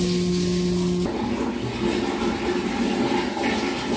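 A faint, steady low hum that cuts off abruptly about a second in, leaving faint uneven background noise.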